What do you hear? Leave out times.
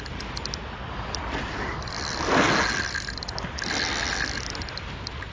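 Surf breaking and washing up the beach in several swelling surges, with wind rumbling on the microphone.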